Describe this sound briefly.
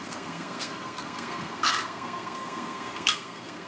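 Scattered sharp clicks and knocks as red clam (akagai) shells and a shucking knife are handled and pried open over a stainless steel sink.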